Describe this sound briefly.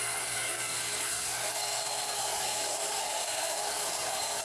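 Handheld heat gun blowing steadily over a tumbler, its note shifting a little as it is moved along the cup.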